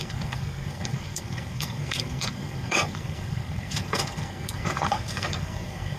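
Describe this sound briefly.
Scattered sharp clicks and taps of small screwdrivers against a router's circuit board and plastic case as the antennas and board are worked loose, over a steady low hum.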